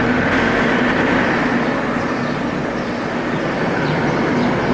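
Diesel passenger train idling at the platform: a steady engine hum with a faint high whine above it.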